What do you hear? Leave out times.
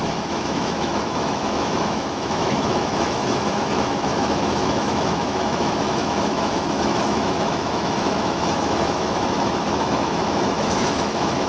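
Scania L94UB Wright Solar single-deck bus heard from inside the saloon while under way: its rear-mounted engine and road noise make a steady, loud noise with no let-up.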